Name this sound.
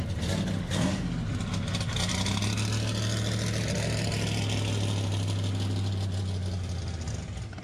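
engine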